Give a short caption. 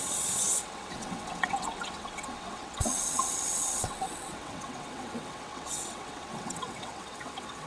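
Scuba regulator breathing underwater: two surges of exhaled bubbles rumbling past, with short hissing inhalations through the regulator between them.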